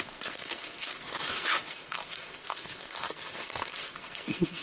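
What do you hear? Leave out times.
A dog digging and nosing into loose soil and small roots at the base of a stump, making an irregular series of short scratches and small cracks.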